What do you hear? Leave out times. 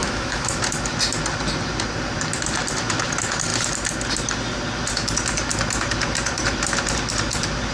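Typing on a computer keyboard.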